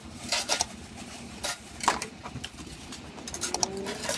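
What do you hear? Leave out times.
Metal tools and offcuts clinking and clattering on a workbench as it is cleared, in a string of separate knocks and jangles.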